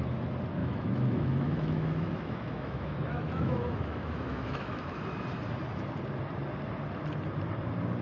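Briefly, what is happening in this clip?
Road traffic heard while riding a bike in city traffic.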